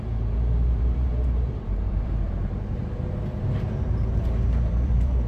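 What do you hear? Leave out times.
Scania CN230UB single-deck bus heard from inside the saloon while it drives.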